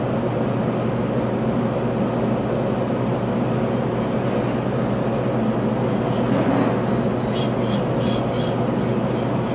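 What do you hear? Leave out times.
Steel knife blade stroked back and forth across a whetstone under light pressure, a soft repeated scraping as the edge is ground, over a steady background hum.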